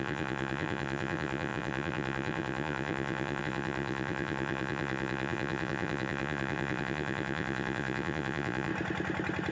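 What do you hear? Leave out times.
Old stationary diesel engine running steadily with an even, rapid beat, driving a tubewell pump.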